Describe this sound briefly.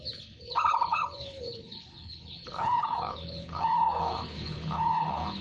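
Zebra dove (perkutut) cooing.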